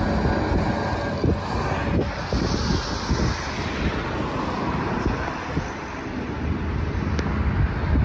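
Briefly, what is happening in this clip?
Road traffic passing, a CFA fire tanker among it, with wind buffeting the microphone in repeated low thumps.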